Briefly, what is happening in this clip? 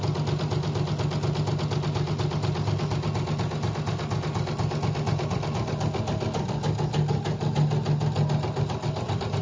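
CNY portable computerized embroidery machine stitching a design, its needle running in a rapid, steady stream of strokes. This is a test run after repair, and the machine runs through it without trouble.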